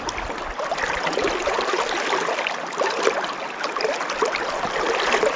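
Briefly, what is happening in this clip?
River water rushing and babbling over rocks: a steady wash of moving water with fine splashing flicker throughout.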